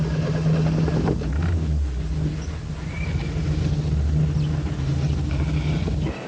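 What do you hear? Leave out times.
Car engine running steadily: a low, even hum with a rumble beneath it.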